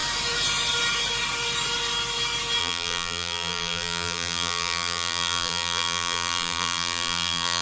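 GoMechanic Proton 6000 handheld car vacuum cleaner running steadily, a constant motor whine over rushing air, as its nozzle sucks dirt off a car floor mat.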